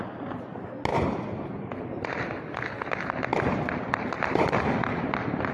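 Celebratory gunfire shot into the air: a sharp shot about a second in, then from about two seconds in a dense, uneven run of many shots in quick succession.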